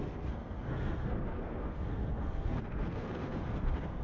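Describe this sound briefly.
Wind buffeting a helmet-mounted camera's microphone as a mountain bike descends a dry dirt trail at speed, with tyre roar and frequent short rattles and knocks from the bike over the rough ground.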